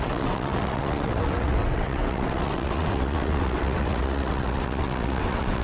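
Steady rush of shallow river water flowing over a concrete riverbed and around the angler's feet, with a low rumble underneath.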